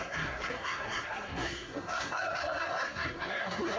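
Laughter; from about two seconds in, one high voice laughs in a quick run of rising-and-falling 'ha's, about four or five a second.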